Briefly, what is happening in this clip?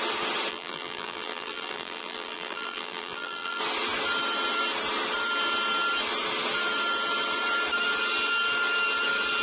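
Kress high-speed router motor on a robot arm, spinning a small cutter as it mills into a block.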